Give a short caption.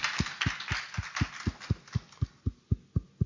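A voice calls out briefly.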